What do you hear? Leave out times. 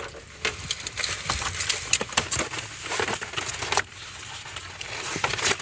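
Handling noise of objects being rummaged and moved.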